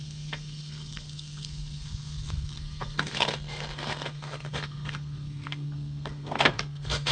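Release paper being peeled off the adhesive back of a SeaDek EVA foam sheet: crackling and rustling in clusters from about three seconds in, over a steady low hum.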